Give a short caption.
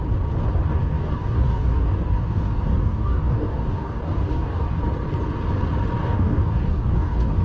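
Ride audio from a camera on a moving bicycle: wind rumbling on the microphone over steady road noise, with a faint steady whine.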